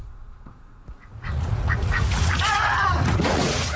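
Duck quacking on a TV commercial's soundtrack, over steady outdoor background noise that comes in about one and a half seconds in; the quack is the loudest sound.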